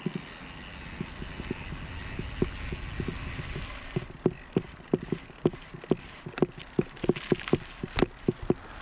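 Low rumble of steady travel along a paved road; from about four seconds in, sharp regular thumps about three a second join it.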